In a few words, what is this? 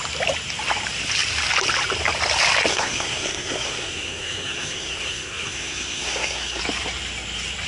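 wading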